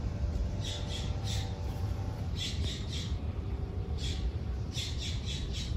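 A bird calling in short, sharp chirps that come in quick clusters of two to four, over a steady low rumble.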